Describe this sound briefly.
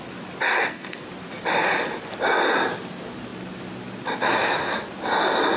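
A person breathing hard and audibly.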